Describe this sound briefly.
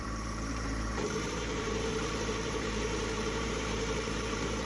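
John Deere 1025R subcompact tractor's three-cylinder Yanmar diesel running steadily, its note shifting down and up several times in the first part while the hydraulic lift raises the front snowblower during a test run.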